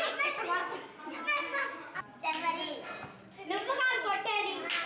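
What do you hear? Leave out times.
Young children's high-pitched voices overlapping in a group as they play a hand-clapping circle game, with a few sharp hand claps among them.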